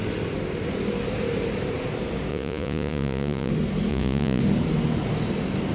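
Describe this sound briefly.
A vehicle engine running with a steady low hum, its pitch shifting a few times.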